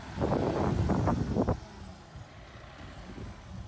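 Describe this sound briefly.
Dump truck tipping its load: the engine runs to drive the hydraulic hoist while dirt and rocks slide out of the raised bed with a heavy, irregular rumbling.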